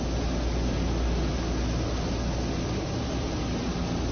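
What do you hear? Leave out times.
Jonsen SGP1000 wide-belt sanding and deburring machine running steadily.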